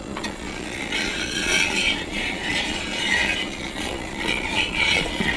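Steel spatula scraping over a hot iron tawa, spreading mustard oil, in several faint uneven scrapes with short gaps.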